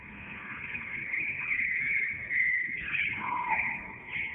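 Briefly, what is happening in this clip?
Bird calls played back slowed down, so they sound deep and drawn out.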